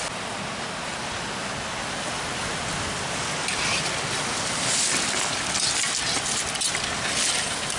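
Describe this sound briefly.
Steady wash of surf on a stony beach mixed with wind on the microphone.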